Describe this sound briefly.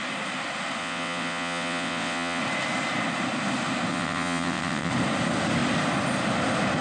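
Case IH 9240 Axial-Flow combine harvesting corn with a 16-row corn head.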